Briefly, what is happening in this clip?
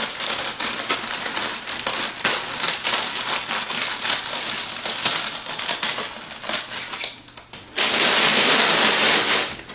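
Thin clear plastic bag being snipped with scissors and pulled off a cassette deck, crinkling and rustling throughout.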